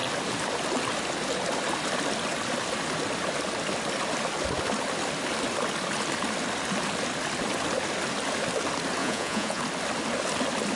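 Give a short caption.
Steady rush of a nearby river and waterfall, an even flowing-water noise with no pauses.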